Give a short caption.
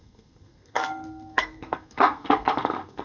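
Ping pong balls bouncing and landing in plastic wastepaper bins.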